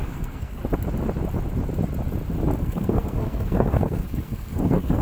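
Wind buffeting the microphone while riding along, a heavy low rumble that gusts unevenly.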